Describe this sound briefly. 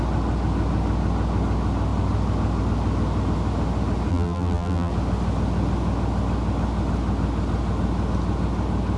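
Narrowboat's inboard diesel engine running steadily at cruising speed, a constant low hum.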